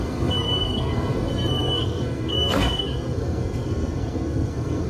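Metro car's door-closing warning beeping, one short high beep about once a second, then the sliding doors shut with a single loud thud about three seconds in. A steady low rumble from the train runs underneath.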